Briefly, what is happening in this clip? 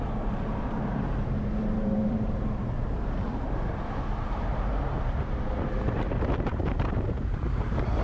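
Stage 2-tuned Audi RS3's turbocharged five-cylinder engine running at speed, heard from inside the cabin under heavy wind and road rumble.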